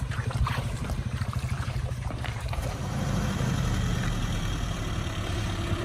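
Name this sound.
car engine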